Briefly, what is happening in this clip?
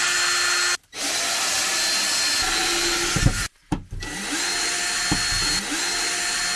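Power drill running in several long bursts with short breaks, its motor whine rising each time it spins back up to speed, as the bunk's framing is taken apart.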